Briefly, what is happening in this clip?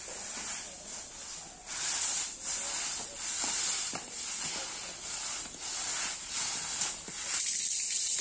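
Outdoor ambience: a steady high-pitched hiss runs throughout, with irregular rustling or splashing noises.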